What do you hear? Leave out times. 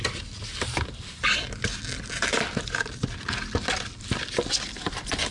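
Cardboard parts boxes being handled and opened by hand. Sharp knocks and taps come as boxes are set down and turned over on a cardboard-covered bench.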